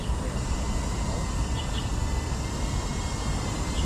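Steady low rumble of outdoor background noise, with faint steady high hums and a few short, faint high chirps now and then.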